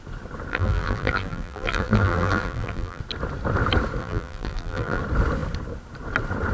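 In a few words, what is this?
water lapping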